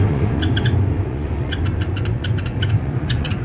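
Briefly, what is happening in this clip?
Woodpecker giving short, sharp high call notes, singly and in quick clusters, at irregular intervals.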